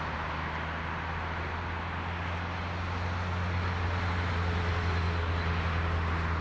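Boeing 737-800's CFM56-7B jet engines running at taxi thrust as the airliner rolls slowly toward take-off. It is a steady low rumble under a hiss, growing a little louder about four seconds in.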